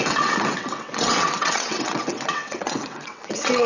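Christmas tree baubles clinking and rattling against each other, with short ringing tones, as a small child rummages through a cardboard box full of them. A woman's voice says a word near the end.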